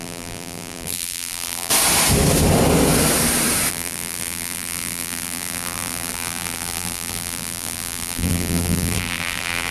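A steady, loud hiss that starts suddenly about a second in and stops near the end, with low rumbles around two seconds in and again near the end.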